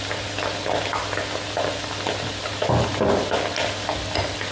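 Spatula stirring and tapping food in a frying pan over a light sizzle of frying. The clicks and scrapes come irregularly, a few louder ones about three seconds in.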